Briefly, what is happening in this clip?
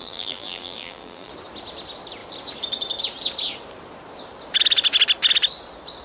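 Small woodland songbirds calling: a busy run of high, thin calls and twitters.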